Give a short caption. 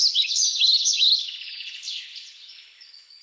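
Songbird singing.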